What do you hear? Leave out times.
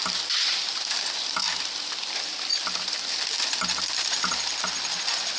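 Racing pigeons being released from a transport trailer's crates, a steady fluttering of many wingbeats. Several sharp knocks from the crate doors come through it.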